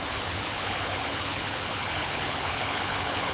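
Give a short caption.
Pressure washer spraying wooden cladding.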